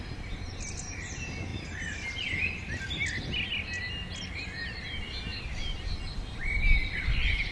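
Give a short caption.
Several birds chirping and calling at once in many short, quick notes.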